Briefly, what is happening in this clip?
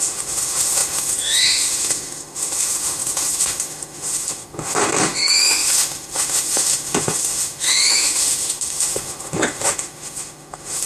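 Plastic bubble wrap being crumpled and pulled off a small model car by hand: irregular crinkling and crackling with sharp snaps.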